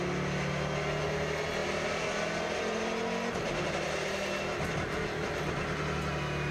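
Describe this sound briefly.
Volvo 850 BTCC race car's naturally aspirated 2-litre five-cylinder engine running hard on track, its pitch climbing and dropping as it accelerates.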